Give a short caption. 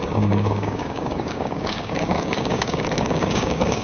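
Small electric motor running steadily inside a homemade cardboard machine, with a continuous fine rattle.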